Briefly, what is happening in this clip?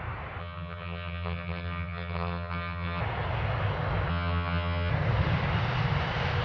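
Four-engine Boeing 747-400 jetliner landing and rolling out along the runway, its engine roar with a deep rumble.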